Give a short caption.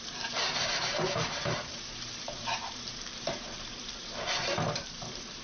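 Extra jumbo shrimp sizzling as tongs lay them into a pan of hot oil, butter and garlic.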